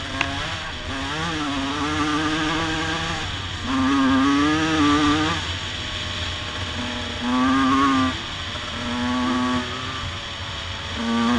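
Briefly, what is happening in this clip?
Two-stroke dirt bike engine ridden on a trail.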